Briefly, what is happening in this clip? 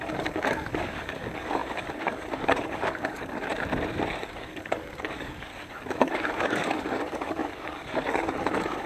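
Specialized Enduro 650b mountain bike rolling fast downhill on Maxxis Minion tyres over loose rock and gravel: a steady crunching noise full of small clicks and knocks.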